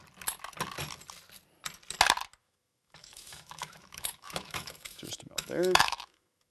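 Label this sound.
reloading press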